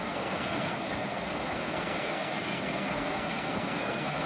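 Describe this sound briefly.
Heritage passenger coaches rolling steadily past, a continuous rumble of wheels on the rails with faint clicks over the rail joints.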